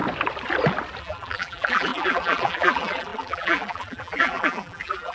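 Irregular splashing and sloshing of muddy water in uneven surges as crocodiles thrash and tear at an impala carcass.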